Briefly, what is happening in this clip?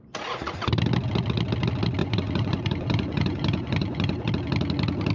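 A Harley-Davidson Iron 883 Sportster's 883 cc air-cooled V-twin runs through its heat-wrapped Vance & Hines exhaust.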